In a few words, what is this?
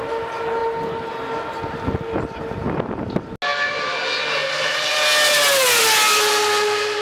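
race car engine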